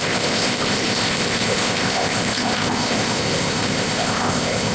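Taro flowers boiling in a pan on the stove, a steady bubbling hiss, with a sharp click about two and a half seconds in and fainter ones later.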